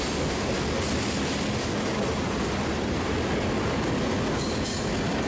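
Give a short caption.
Freight cars (boxcar, gondola and autoracks) rolling past close by: a loud, steady rumble and rattle of wheels on the rails, with high-pitched wheel squeal coming and going.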